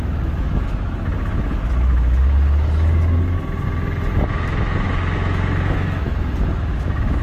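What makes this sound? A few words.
vehicle engine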